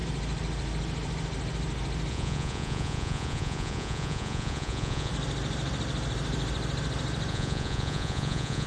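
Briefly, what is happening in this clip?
A light helicopter's engine and rotors drone steadily, heard from inside the cabin.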